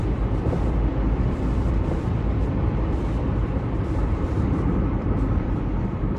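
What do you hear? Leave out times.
Steady road and engine noise of a car driving at speed, heard from inside the cabin, mostly a low even hum.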